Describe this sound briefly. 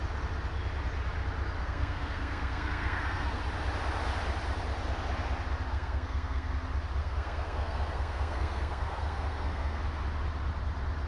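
Diesel locomotive engine running close by with a heavy, steady low rumble.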